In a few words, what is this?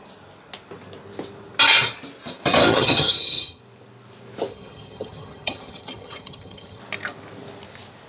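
cooking pot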